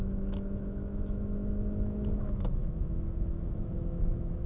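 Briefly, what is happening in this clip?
Mazda 3 Skyactiv-X's 180 hp four-cylinder engine heard from inside the cabin, pulling away from standstill and accelerating hard through the gears of its six-speed manual.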